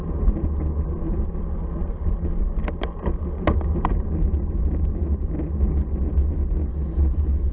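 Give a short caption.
Steady low rumble of wind and road vibration picked up by a bicycle-mounted camera while riding.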